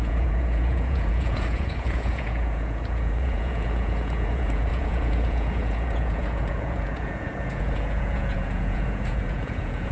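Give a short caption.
Volvo B12BLEA articulated bus driving, heard from inside the cabin: a steady low engine rumble with road noise.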